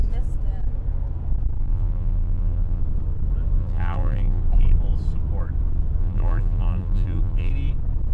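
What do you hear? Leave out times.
Steady low road and engine rumble inside a car's cabin at highway speed.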